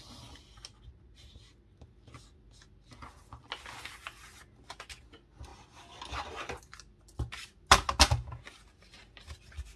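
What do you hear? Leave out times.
Scissors cutting paper, in short irregular snips, with paper rustling as it is handled between cuts.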